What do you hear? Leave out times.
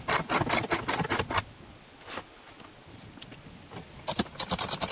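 Socket ratchet wrench clicking rapidly as it drives 5/16-inch lag screws through a steel door-reinforcement plate into the wall studs. The clicking comes in repeated runs.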